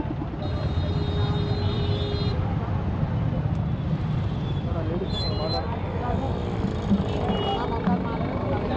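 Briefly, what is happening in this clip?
Busy roadside market: people's voices talking over the running of passing motorbikes and auto-rickshaws.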